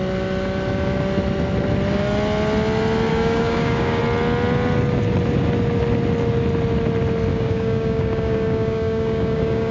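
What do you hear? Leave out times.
MV Agusta Dragster 800 RR's three-cylinder engine through a Fresco Trio Corse exhaust with its dB-killer in, heard from the rider's seat at road speed.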